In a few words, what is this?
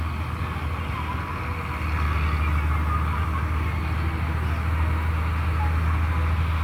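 background hum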